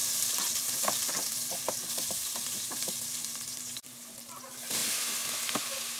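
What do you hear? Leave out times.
Chicken pieces sizzling in an aluminium pot while a wooden spoon stirs them, with frequent knocks and scrapes against the pot.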